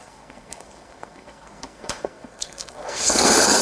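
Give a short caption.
Close-miked chewing of a seaweed-wrapped triangle kimbap, with soft scattered biting and chewing clicks.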